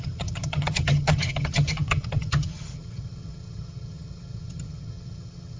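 Typing on a computer keyboard: a quick run of keystrokes lasting about three seconds, then two faint clicks.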